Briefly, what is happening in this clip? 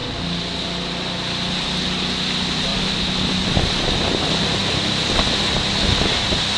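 Motorboat engine running steadily as the boat cruises along the river, growing slightly louder.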